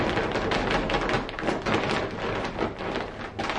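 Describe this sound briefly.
Potting mix being poured from a plastic bag into a plant pot.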